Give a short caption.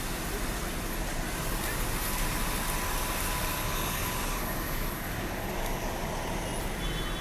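Street traffic: a steady rumble of car engines idling and moving in dense, slow taxi traffic, with a couple of brief louder moments late on.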